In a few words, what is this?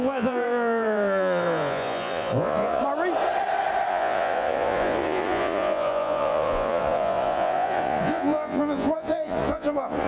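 ring announcer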